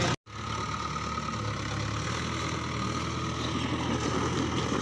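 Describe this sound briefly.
Tractor diesel engine running steadily.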